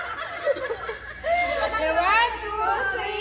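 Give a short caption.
Several women chattering and laughing together, their voices overlapping.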